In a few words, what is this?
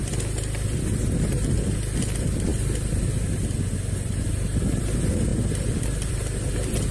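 motorcycle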